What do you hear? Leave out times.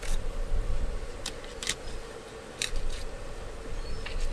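Fillet knife cutting along a large yellow jack, with scattered sharp crackles as the blade scrapes and cuts through the fish's tough scales near the tail, over a steady low rumble.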